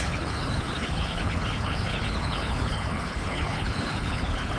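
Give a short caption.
Outdoor riverbank ambience.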